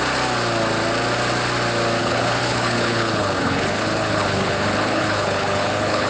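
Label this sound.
lawnmower engine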